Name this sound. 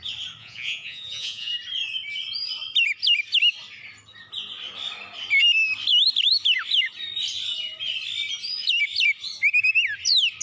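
magpie-robin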